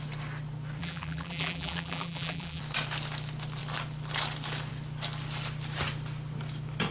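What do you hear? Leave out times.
Clear plastic sandwich bag crinkling in irregular rustles and crackles as a baked egg square is slid into it and the bag is handled and pressed shut, over a steady low hum.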